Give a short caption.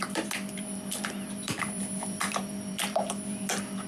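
Wooden pestle pounding raw chicken into a paste in a stone mortar.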